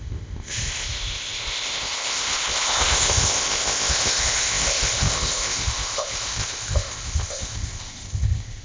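Salmon frying in a hot pan, sizzling. The sizzle starts suddenly about half a second in, as the fish goes into the fat, and carries a few small pops.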